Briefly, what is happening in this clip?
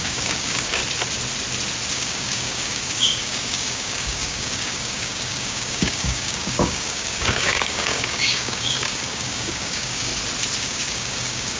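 Paper and plastic packaging crinkling as stationery is unwrapped and handled.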